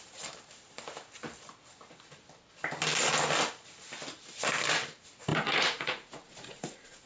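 A tarot deck being shuffled by hand in three or four short bursts, starting about two and a half seconds in.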